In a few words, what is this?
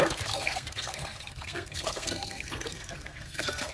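pouring water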